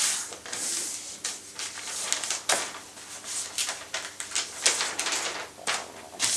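A large sheet of kraft wrapping paper being folded, creased and opened out by hand: a series of paper rustles and swishes with a few sharp crackles.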